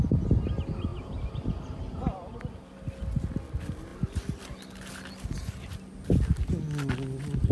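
Irregular low thumps and rumble on the microphone, with a person's voice speaking briefly a couple of times in the background.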